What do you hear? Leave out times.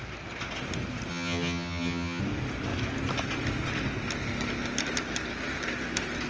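HO-scale model diesel locomotives running along the layout track: a steady rushing hiss of small wheels and motors, with light clicks in the first part.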